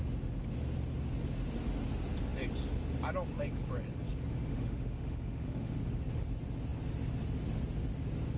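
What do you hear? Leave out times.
Steady low rumble of a vehicle's engine and road noise heard from inside the cabin while driving.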